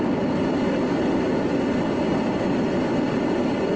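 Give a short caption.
Homemade tube-type propane burner running at full gas, a loud steady roar of burning gas. It is a first test firing, not yet tuned: the cone and the orifice position still need tweaking.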